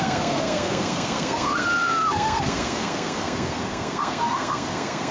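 Ocean surf washing in at the shoreline, a steady rushing wash of water, with a few faint high gliding calls over it, one about two seconds in.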